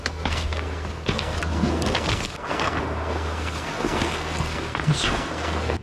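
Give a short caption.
Wind rumbling on the microphone over waves washing on a stony shore, with scattered sharp clacks of footsteps on loose flat stones.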